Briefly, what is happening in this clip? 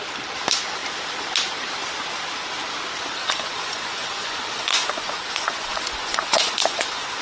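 Hands kneading a wet chili marinade into raw pork ribs in a pan: scattered short wet smacks and squelches at irregular intervals, a few much sharper than the rest, over a faint steady hiss.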